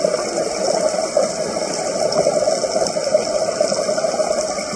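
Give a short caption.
Steady underwater ambient noise recorded by a camera below the surface.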